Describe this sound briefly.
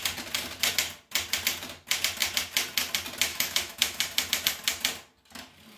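Erika manual portable typewriter.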